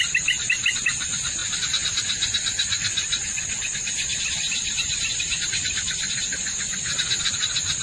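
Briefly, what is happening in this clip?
Night insect chorus: a steady high-pitched drone.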